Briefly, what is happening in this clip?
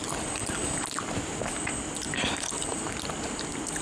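Someone chewing homemade pizza with her mouth closed, picked up close by a clip-on microphone: scattered small crunches and mouth clicks at irregular moments. A faint steady high whine sits underneath.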